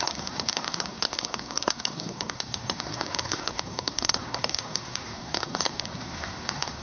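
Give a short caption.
Wood campfire crackling.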